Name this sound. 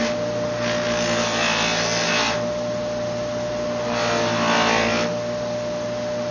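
bench buffer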